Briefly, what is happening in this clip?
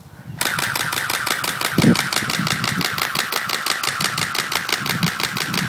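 Airsoft rifle firing fully automatic, in about six bursts of rapid, evenly spaced shots separated by short pauses.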